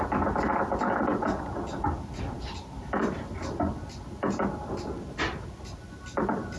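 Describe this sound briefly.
Fireworks shells bursting, played back through a television's speaker and heard in the room: a run of irregular sharp pops and bangs, sometimes several close together.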